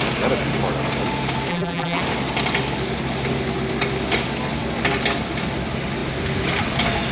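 Truck-mounted crane's engine running steadily while it holds a foundation wall panel on its rigging, with scattered light clicks and clinks.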